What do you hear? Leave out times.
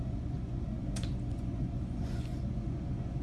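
Steady low hum and rumble of a small hospital room.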